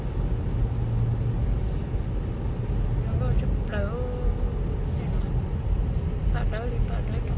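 Steady low road and engine rumble of a car driving, heard from inside the cabin.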